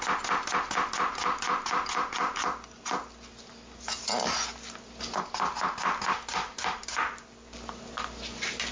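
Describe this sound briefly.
Chef's knife slicing a Korean zucchini on a plastic cutting board.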